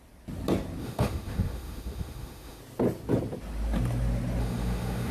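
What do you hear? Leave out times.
A few sharp clicks and knocks.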